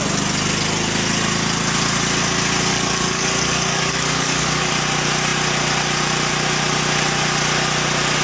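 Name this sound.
generator engine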